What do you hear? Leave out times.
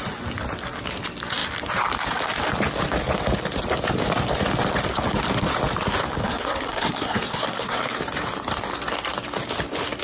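Diamond painting canvas and its protective sheet crinkling and rustling as they are handled and rolled up by hand.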